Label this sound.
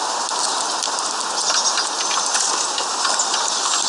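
bird pecking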